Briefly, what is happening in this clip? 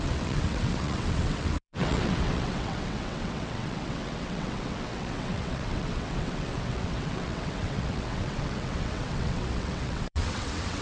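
Steady, even rushing outdoor ambience.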